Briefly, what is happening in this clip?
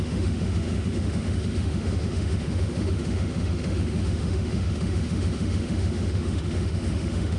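Spartan Executive's nine-cylinder Pratt & Whitney R-985 Wasp Junior radial engine running steadily on the ground with the propeller turning.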